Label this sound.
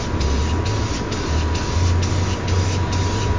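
spray can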